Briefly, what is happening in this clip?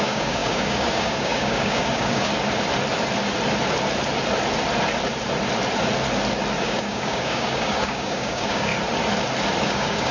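Heavy rain falling on a campervan's roof and windows, heard from inside: a dense, steady rush with no breaks.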